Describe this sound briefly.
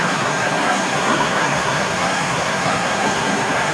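Chevy Astro van engine running under the open hood with the AC on, a steady mechanical running noise.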